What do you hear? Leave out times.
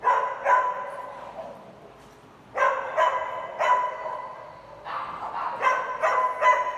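Dogs barking over and over: a few barks.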